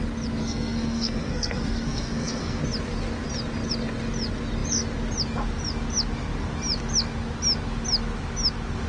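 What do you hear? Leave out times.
A domestic chick peeping.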